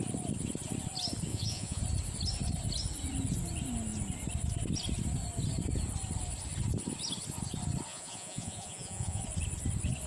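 Steady high-pitched insect buzz with scattered short bird chirps over a low, uneven rumble of outdoor noise.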